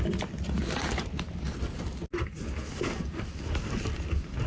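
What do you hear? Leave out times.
A block of cheese being grated by hand on a stainless steel box grater standing in a metal tray: quiet, irregular scraping strokes, with a few dull knocks.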